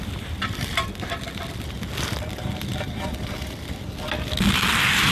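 Small fire ticks and crackles, then about four and a half seconds in a loud, steady sizzling hiss starts: water heating in a titanium fry pan set on the campfire flames.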